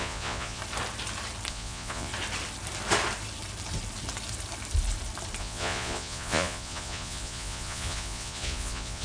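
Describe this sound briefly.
Slices of grilling cheese sizzling on a hot griddle: a steady hiss broken by scattered sharp pops and crackles.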